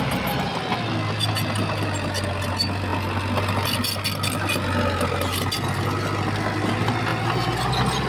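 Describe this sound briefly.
Diesel engine of heavy earthmoving machinery running under varying load, its note shifting up and down, with scattered sharp clicks and clanks.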